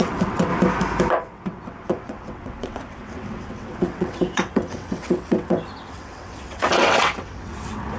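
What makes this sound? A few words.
sand ramming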